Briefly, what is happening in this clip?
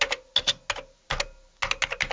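Typing on a computer keyboard.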